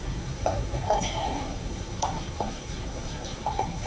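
A few light metallic clicks as a small engine's carburettor is handled and fitted onto its mounting, with short bird calls in the background.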